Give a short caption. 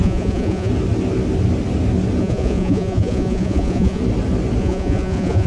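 Steady low rumbling drone with several held low tones: a 'sound of space' ambient track, electromagnetic signals converted into audible sound.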